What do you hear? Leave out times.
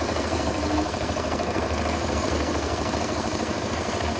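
Small diesel engine of a cement mixer running steadily at a constant speed, driving the turning mixing drum.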